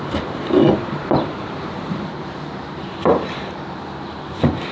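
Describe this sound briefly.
Chef's knife chopping tomatoes on a plastic cutting board: about a dozen sharp knocks of the blade striking the board at uneven intervals.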